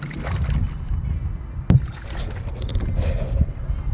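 A small hooked fish splashing at the water's surface as it is reeled in beside a kayak, with wind rumbling on the microphone. A single sharp knock comes just before the two-second mark.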